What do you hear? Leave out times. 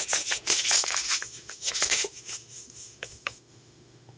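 Handmade paper blind bags being handled and torn open: irregular rustling, crinkling and tearing of paper in several bouts.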